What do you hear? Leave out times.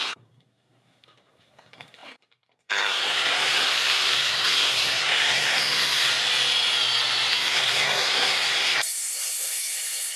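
Angle grinder fitted with a wire wheel, scouring old grease and crud off the gear and handwheel of an antique post drill. It gives a high steady whine that turns into a louder, rougher scrubbing when pressed against the metal.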